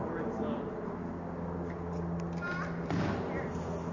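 A wooden ramp splitting under a car's wheel: one sharp crack about three seconds in, over a steady low hum.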